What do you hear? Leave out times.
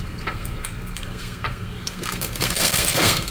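Cooking utensil clinking and scraping against a soup pot in short, separate bursts.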